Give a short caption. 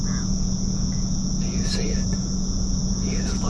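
Steady high-pitched chorus of insects in the woods.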